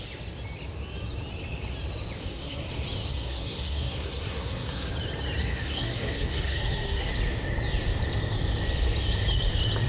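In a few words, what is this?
birds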